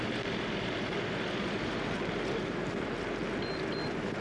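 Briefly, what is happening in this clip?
Steady outdoor ambience.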